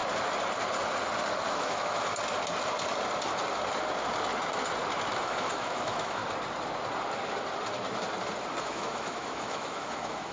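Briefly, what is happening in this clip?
Model railway trains running on an analogue-controlled layout: a steady whirr of small locomotive motors and wheels rolling on the track.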